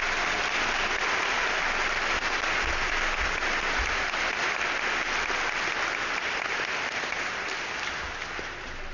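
Large audience applauding steadily, the clapping easing slightly near the end.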